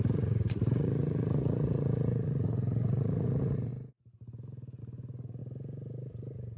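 Cimatti Bulk motorcycle engine running at a steady speed, loud for about four seconds, then breaking off abruptly and coming back quieter and still steady.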